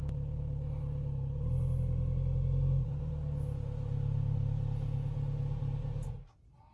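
Kawasaki Z900RS Cafe's inline-four engine idling steadily, running a little louder for a second or so twice, then the sound cuts off suddenly near the end.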